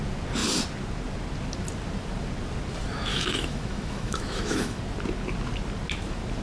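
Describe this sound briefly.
Eating sounds from someone taking spoonfuls of soup curry from a wooden spoon.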